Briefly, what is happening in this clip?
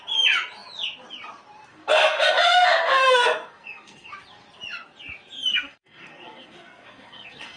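Aseel roosters crowing.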